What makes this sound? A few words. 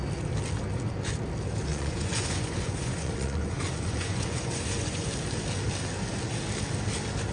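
plastic bag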